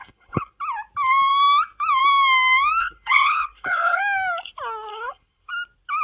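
Young white puppy howling: a string of high, thin howls, each about half a second to a second long, rising and falling in pitch, with one dipping lower about four and a half seconds in and shorter yelps near the end.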